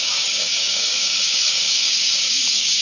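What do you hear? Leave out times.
Robot vacuum cleaner running.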